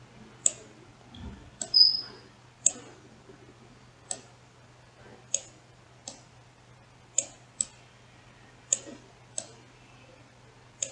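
Computer mouse clicking about a dozen times, single clicks spaced a second or so apart, while blocks are selected and wired in Simulink. A short high-pitched squeak about one and a half seconds in is the loudest sound; a faint steady hum sits underneath.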